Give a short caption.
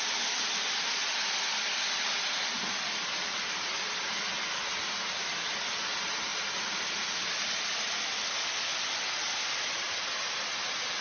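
High-pressure car-wash pump, driven by a large electric motor, running while its lance sprays a hard jet of water: a loud, steady hiss.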